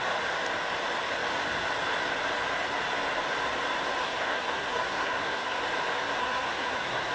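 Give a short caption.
Deckel FP3NC NC tool milling machine running under power: a steady whirring hiss with a couple of steady whining tones, unchanging throughout.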